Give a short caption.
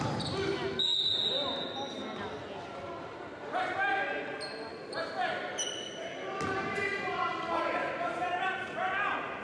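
Basketball game in a gym: a ball bouncing on the hardwood floor with sharp knocks, amid shouting voices from players and spectators, all echoing in a large hall.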